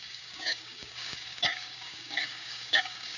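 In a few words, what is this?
stirring spoon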